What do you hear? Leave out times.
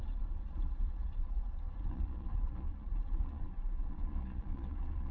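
Luscombe 8A's small Continental A-65 aircraft engine idling steadily, its propeller turning slowly, during the landing rollout and taxi.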